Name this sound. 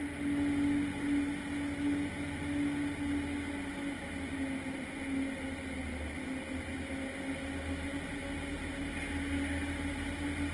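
ice resurfacer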